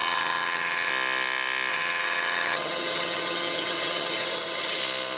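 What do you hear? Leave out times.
AC TIG welding arc from a Miller Dynasty 200 tack-welding aluminum tubing.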